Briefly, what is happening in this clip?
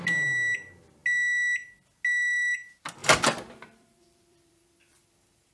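Microwave oven running with a steady low hum that winds down and stops as the timer ends.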